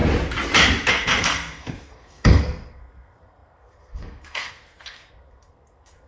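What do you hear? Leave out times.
Knocks and clattering as a cabinet door is picked up and handled.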